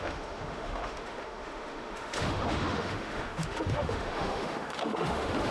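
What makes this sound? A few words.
goose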